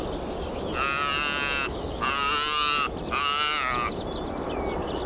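Newborn saiga antelope calf bleating three times, each call under a second, while held up in a rope sling to be weighed.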